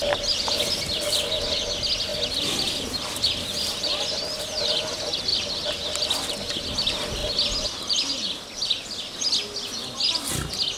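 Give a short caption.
Dense, continuous chirping of many small birds.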